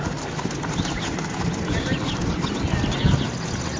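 A horse's hoofbeats on sand arena footing, soft and faint.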